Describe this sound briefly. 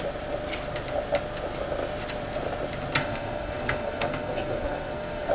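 Screwdriver backing out small screws from an LCD monitor's power board on its sheet-metal chassis: scattered light metallic clicks and ticks, a dozen or so at irregular intervals, over a steady background hiss and hum.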